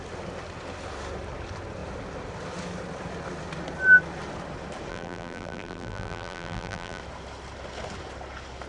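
Steady wind noise on the microphone over faint water sounds from elephants wading at the edge of a waterhole. One short, high whistled note, about three and a half seconds in, is the loudest sound.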